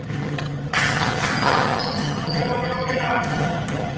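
Basketball bouncing on a sports-hall floor amid players' voices echoing in the hall, with one drawn-out shouted call about two and a half seconds in.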